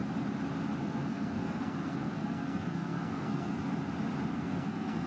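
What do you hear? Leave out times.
Diesel engine of heavy road-building machinery running steadily.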